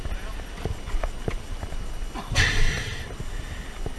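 Scattered light knocks and taps as a spear shaft and gear are handled against an inflatable boat, with a short rush of noise about two and a half seconds in.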